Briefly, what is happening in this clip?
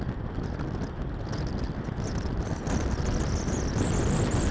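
Steady wind and road noise from a moving car, picked up by a camera mounted on the outside of the car.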